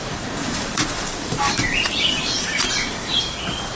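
A few sharp snips of pliers cutting at a red covering on a compressor's metal carry handle, the loudest about a second in. Small birds chirp in the background through the second half.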